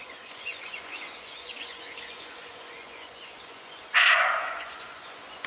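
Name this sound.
roe deer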